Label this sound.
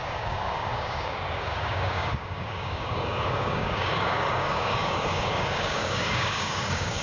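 airplane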